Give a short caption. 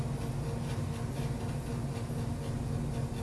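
Steady low indoor hum.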